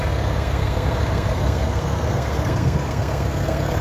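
David Brown Cropmaster tractor's engine running steadily at low speed as the tractor drives slowly past.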